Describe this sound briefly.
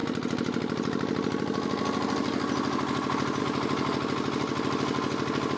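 Air-cooled single-cylinder Kirloskar diesel engine driving a 5 kVA generator, running steadily.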